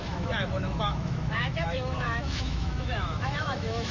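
Indistinct chatter from a crowd of shoppers, several voices overlapping, over a steady low rumble.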